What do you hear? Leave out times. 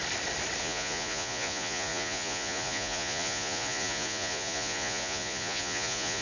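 Heavy rain pouring steadily onto pavement, lawns and parked cars, an even hiss with no break.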